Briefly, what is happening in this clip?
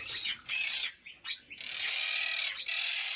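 A flock of parrots and parakeets chirping and chattering, many calls overlapping, with scattered short clicks among them.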